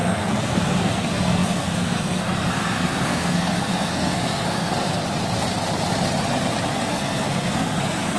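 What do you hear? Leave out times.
Gatra rice combine harvester running steadily as it harvests rice: an even, unbroken engine drone with a constant low hum.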